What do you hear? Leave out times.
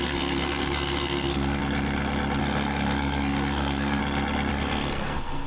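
Ferrari 360 Modena's 3.6-litre V8 idling steadily through a PowerCraft aftermarket exhaust with its valves open.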